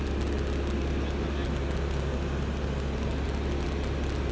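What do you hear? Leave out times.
L-13 Vivat motor glider's engine and propeller droning steadily in cruise flight, heard from inside the cockpit as a constant low hum.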